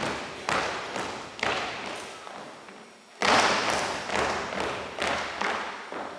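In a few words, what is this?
footsteps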